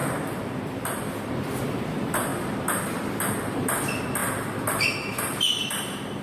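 Celluloid-style plastic table tennis ball clicking off bats and table in a rally, about two hits a second, with a short break about a second in. A few brief high squeaks come near the end.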